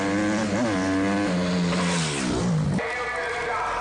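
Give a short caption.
A car engine revving hard, its pitch rising and falling.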